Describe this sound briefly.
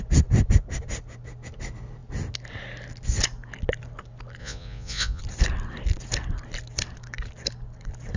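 Chewing gum smacked and clicked close to a microphone.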